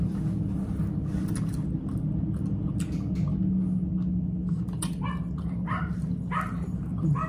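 An animal's short high whines, four of them, each well under half a second, in the second half, over a steady low hum and scattered light clicks.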